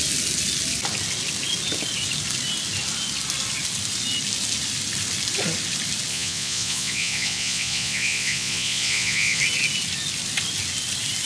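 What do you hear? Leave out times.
Steady sizzling hiss with scattered crackles from beef cooking on a hot stone slab over a wood fire, with birds chirping now and then.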